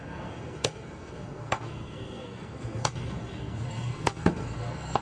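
A heavy butcher's cleaver chopping goat ribs through meat and bone on a wooden stump block. About seven sharp strikes come roughly a second apart, with two close together about three and a half seconds in.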